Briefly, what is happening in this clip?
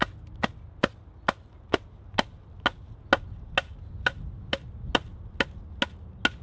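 A flat wooden thatching bat (leggett) striking the butt ends of water-reed thatch at the eaves, dressing them into line.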